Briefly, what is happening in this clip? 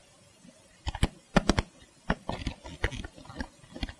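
Irregular scraping and rustling as a leather-covered seat cushion is handled and a screw is worked into its plastic power-seat switch trim.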